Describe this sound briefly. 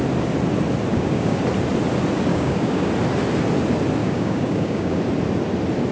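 Pacific Ocean surf breaking on the beach: a steady rush of waves that swells gently a few times.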